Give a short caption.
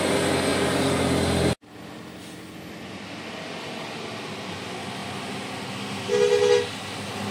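Large tour-bus diesel engines pulling up a steep grade as coaches pass close by.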